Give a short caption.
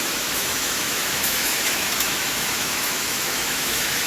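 Steady rain falling.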